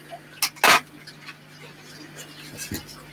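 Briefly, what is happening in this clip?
Glass enclosure and cork bark being handled during a tarantula enclosure setup.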